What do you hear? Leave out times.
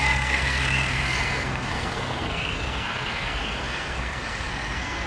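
Helion Dominus 10SC brushed RC short-course truck's electric motor and gears whining, rising and falling in pitch as the throttle is worked while it drives over grass.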